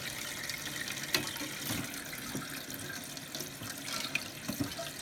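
Toilet tank refilling: a steady hiss of water running in through the fill valve, with a few light clicks as the flush lever arm and flapper chain are handled.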